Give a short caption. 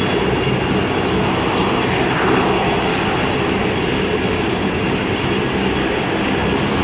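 Loud, steady engine drone with a hiss, holding an even level throughout.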